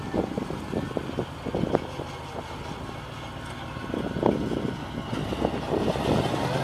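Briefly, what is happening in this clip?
Caterpillar T180 forklift's engine running as the truck drives about.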